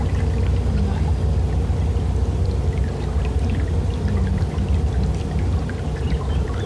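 Canal narrowboat under way, heard from the bow: water splashing and trickling at the bow in many small crackles over a steady low rumble from the boat's engine.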